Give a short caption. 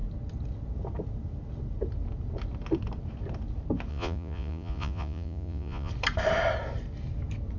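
Mouth sounds of someone drinking and tasting a soda from a plastic bottle: scattered small lip smacks and tongue clicks.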